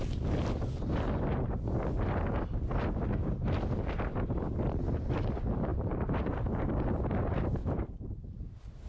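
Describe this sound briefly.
Strong wind buffeting the camera microphone in irregular, heavy gusts.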